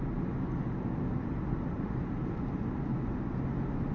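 Steady road and wind noise inside the cabin of an all-electric Genesis GV70 SUV cruising at about 100 km/h, mostly a low rumble with no engine sound. This is the car before any sound-deadening, reading about 61 dB and called very quiet already.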